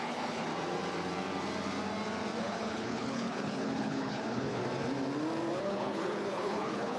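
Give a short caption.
Several DII midget race cars running together on a dirt oval, their engine notes overlapping and repeatedly rising and falling in pitch as the cars accelerate and back off through the laps.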